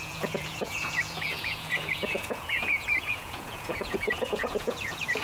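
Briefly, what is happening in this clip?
Chickens clucking in quick repeated runs.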